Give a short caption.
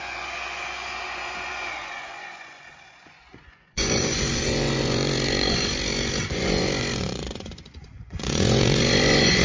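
A power tool running hard while making holes, in several stretches that cut in and out abruptly.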